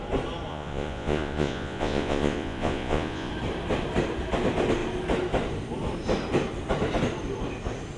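JR East E231 series electric multiple unit running along a station platform, its freshly trued wheels clicking rapidly over rail joints above a steady rumble, with a faint held tone in the middle.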